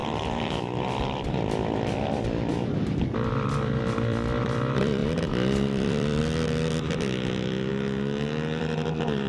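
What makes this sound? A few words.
ATV engine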